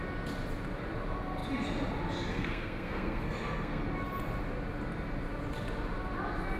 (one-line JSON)
{"title": "Miaoli Station, Taiwan - walk in the Station", "date": "2013-10-08 09:57:00", "description": "in the Station hall, walk into the Platform, Zoom H4n+ Soundman OKM II", "latitude": "24.57", "longitude": "120.82", "altitude": "50", "timezone": "Asia/Taipei"}